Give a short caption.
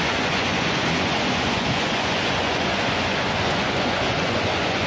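Swollen River Wharfe rushing steadily over rapids, a loud hiss of white water.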